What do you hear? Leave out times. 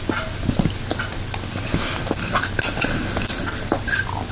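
Someone chewing and biting a homemade pop-tart-style pastry, with a fork and serrated knife clicking and scraping against a ceramic plate now and then.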